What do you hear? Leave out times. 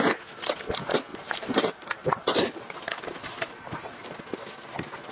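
Close-miked eating: a person chewing and biting food, with many small wet clicks and smacks.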